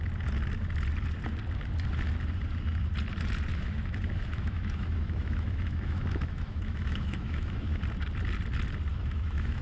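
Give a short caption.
Wind buffeting the microphone of a camera on a moving bicycle, a steady low rumble mixed with rolling tyre and road noise, with a few light clicks or rattles.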